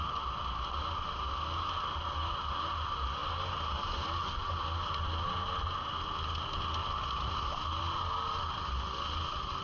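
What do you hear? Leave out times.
1996 Suzuki LT80 quad's small two-stroke single-cylinder engine running while riding.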